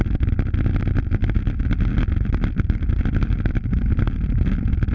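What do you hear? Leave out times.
Wind buffeting the microphone and the bicycle rattling over a rough, leaf-covered dirt trail at speed.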